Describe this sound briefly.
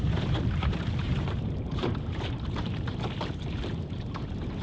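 Water slapping and splashing against the hull of a cedar strip canoe under sail and paddle in choppy water, with wind buffeting the microphone.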